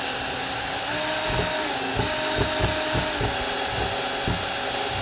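Power drill running steadily for several seconds, with a faint shifting whine over the noise, then cutting off suddenly: driving out the screws of an old kayak hatch.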